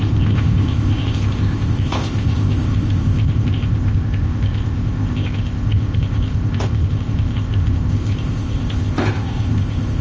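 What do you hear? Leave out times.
Commercial kitchen wok range: a steady low roar from the gas burners under hissing oil in a wok of deep-frying food.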